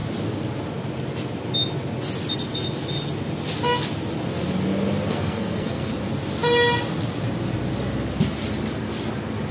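A vehicle running, with its horn tooting briefly twice and then sounding a longer toot near the end; a single sharp click comes in between.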